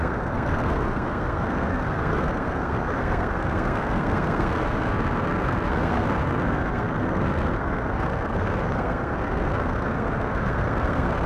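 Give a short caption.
Loud, steady rush of wind and motor noise picked up by an FPV aircraft's onboard camera in flight.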